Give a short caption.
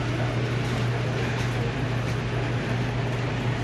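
Steady low hum over an even background noise: the room tone of a small supermarket aisle.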